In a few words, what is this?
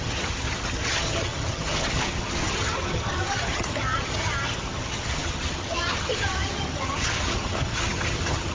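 footsteps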